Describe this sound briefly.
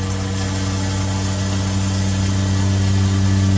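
Vehicle engine idling steadily at a standstill, a low even hum.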